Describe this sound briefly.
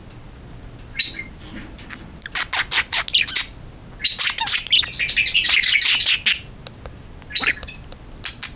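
A budgerigar chirping and chattering at its reflection in a mirror: scattered short chirps and sharp clicks.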